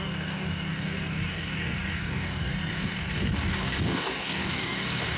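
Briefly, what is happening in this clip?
Pickup truck engine idling steadily.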